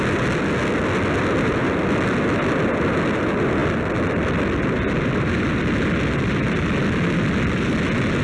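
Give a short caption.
Steady, loud rush of wind over the microphone of a camera moving along a road, with no clear engine note.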